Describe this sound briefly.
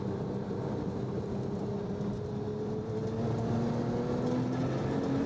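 Porsche GT2's twin-turbo flat-six with a QuickSilver exhaust, heard from inside the cabin, accelerating hard through the gears: the engine note climbs in pitch and drops back at each shift. Under it runs a heavy rush of wind and road noise at high speed.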